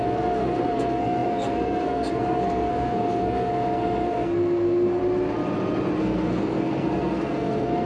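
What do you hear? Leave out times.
Tractor running while being driven, heard from inside its cab.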